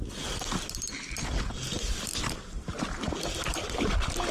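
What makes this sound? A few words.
fishing reel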